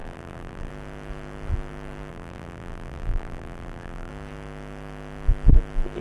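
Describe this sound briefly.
Steady electrical mains hum, with scattered knocks, scrapes and low thumps from green plastic chairs being carried off and set down.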